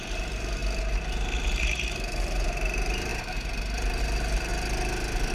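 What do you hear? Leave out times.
Go-kart driving fast, heard from on board: its motor's whine rises and falls with speed, over a steady low rumble of wind and vibration on the microphone.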